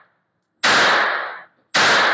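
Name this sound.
pistol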